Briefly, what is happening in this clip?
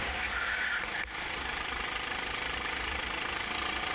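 Onboard sound of a Honda-engined racing kart running at speed, its engine pitch rising and falling through the corners and straights.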